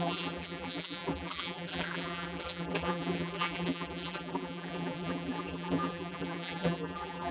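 Close-up eating of crab legs: shells cracking and snapping between the fingers and teeth, with chewing and mouth smacks. A fast run of sharp cracks fills the first half, then a few more near the end.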